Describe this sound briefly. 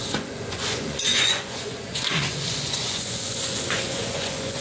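Chapati frying on a flat pan, sizzling steadily in the oil, with repeated short clicks and scrapes of a metal spoon and knife against the pan as the flatbread is turned and oiled.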